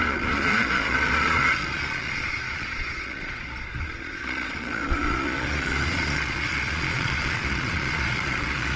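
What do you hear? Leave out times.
ČZ two-stroke motocross motorcycle at race pace, heard from on board, its engine revving up and falling back through the gears.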